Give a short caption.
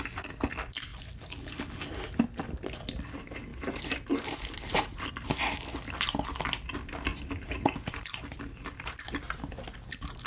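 Close-miked eating sounds.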